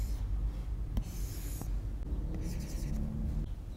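Stylus nib drawing on an iPad's glass screen: three scratchy strokes, with a couple of light taps of the tip between them.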